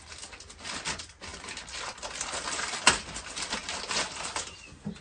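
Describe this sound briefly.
Plastic bag packaging crinkling and rustling as a new pistol-grip grease gun is unwrapped by hand.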